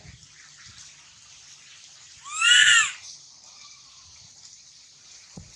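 A baby long-tailed macaque gives one loud, high-pitched cry about two seconds in, rising and then falling in pitch: an infant's distress call for its mother. A few faint low knocks follow near the end.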